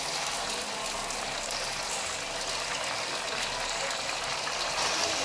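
Fresh egg noodles deep-frying in a wok of hot oil, a steady sizzle and bubbling, over the low rumble of the wok's gas burner.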